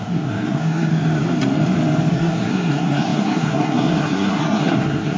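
Small four-wheel-drive SUV engine running hard under load, its pitch rising and falling with throttle as the vehicle claws its way out of a deep mud pit.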